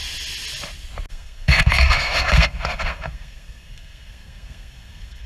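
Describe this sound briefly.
Storm surf breaking over a seawall and washing across a flooded walkway.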